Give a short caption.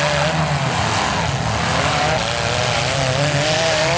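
Several demolition derby cars' engines running loud and revving at once, their pitch wavering up and down as the cars push against each other.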